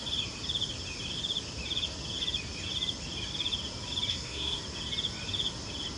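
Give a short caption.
Insects chirping.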